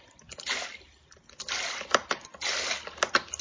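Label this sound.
toy sink pump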